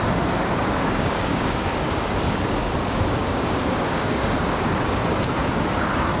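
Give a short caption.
Steady rush of flowing creek water, an even hiss that holds level throughout.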